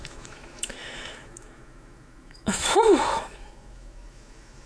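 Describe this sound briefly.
A woman's soft mouth clicks and breaths.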